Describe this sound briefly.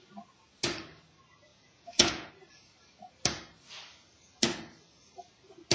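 Wooden drumsticks striking a snare drum in slow free strokes with alternating hands, each stick let bounce back up off the head.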